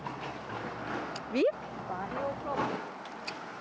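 Speech outdoors: a voice asks "Wie?" with a sharply rising pitch about one and a half seconds in, and other talk follows, over a steady background of street and traffic noise.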